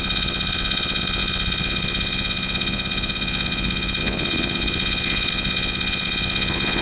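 Samsung French door refrigerator vibrating with a steady, rapid rattling buzz. The vibration is still there after a second repair attempt.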